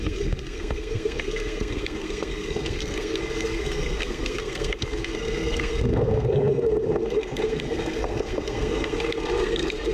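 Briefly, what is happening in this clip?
Muffled underwater water noise picked up by a camera submerged in the sea.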